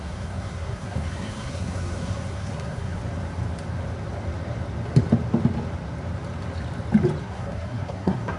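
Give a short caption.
Shrimp sauce simmering in a wok on a gas stove.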